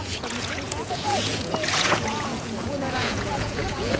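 A flock of swans and gulls calling at the water's edge: many short rising and falling calls overlapping one another, over a steady rush of wind and small waves on the shore. Two louder noisy bursts come about two and three seconds in.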